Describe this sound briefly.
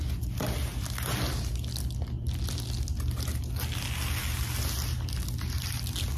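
Foil-faced bubble insulation crinkling and rustling as it is laid onto a board coated with contact cement and pressed flat by hand.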